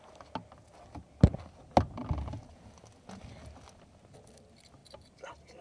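Two sharp knocks about a second and a half and two seconds in, followed by scuffing and scattered small clicks: handling noise as the camera is brought down close to a metal-treaded step.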